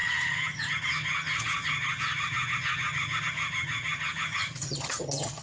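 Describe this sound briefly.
Red junglefowl decoy rooster clucking and stirring as it pecks in dry leaves, not crowing.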